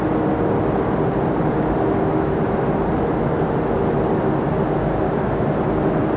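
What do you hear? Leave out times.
Vertical wind tunnel for indoor skydiving running at flying speed, heard from inside the flight chamber: a loud, steady rush of air with a fan hum and a thin high whine.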